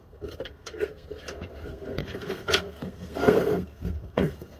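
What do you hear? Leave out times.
Gloved hands handling a wiring harness against a car's tailgate frame and trim: irregular rustling, scraping and small clicks.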